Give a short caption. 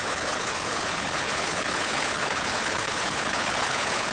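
Steady rushing hiss with a faint, even whine through it: the Multiplex Easy Star's brushless electric motor and pusher propeller running under power in flight, mixed with wind noise.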